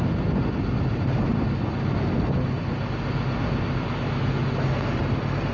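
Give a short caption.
Flatbed tow truck's engine running steadily with a constant low hum, powering the winch as the overturned car is pulled over onto its side.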